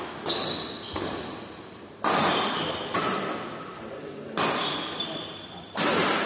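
Badminton rackets striking a shuttlecock during a fast doubles rally, about seven sharp hits a second or so apart, each echoing in the hall.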